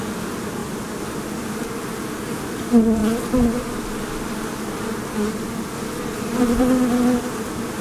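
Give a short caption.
Honeybees buzzing at a hive entrance: a dense, steady hum of many bees.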